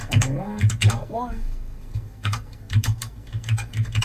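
Typing on a computer keyboard: a run of separate key presses.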